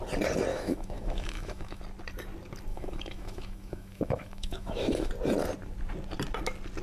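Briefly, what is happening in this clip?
Close-miked chewing and wet mouth sounds of someone eating a mouthful of rice and stewed meat in broth, with many small clicks.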